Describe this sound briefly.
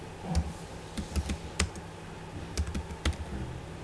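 Computer keyboard being typed on.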